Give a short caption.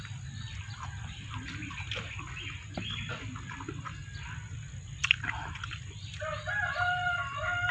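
A rooster crowing.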